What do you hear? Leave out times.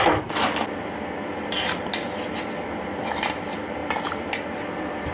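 Kitchen work.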